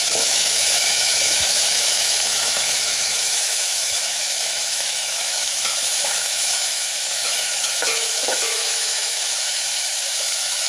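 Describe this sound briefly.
Small pork meatballs sizzling in hot oil in an aluminium pot.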